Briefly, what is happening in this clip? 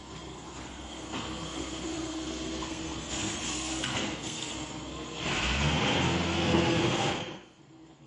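Concrete block plant machinery running.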